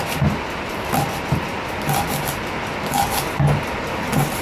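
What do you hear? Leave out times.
Small knife chopping fresh rosemary on a wooden cutting board.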